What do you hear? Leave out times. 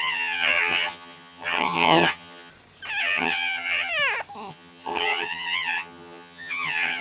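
Basenji whining.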